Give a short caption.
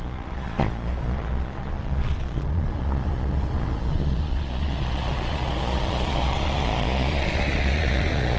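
Steady low rumble of a car driving on city streets: tyre and road noise with wind on the microphone.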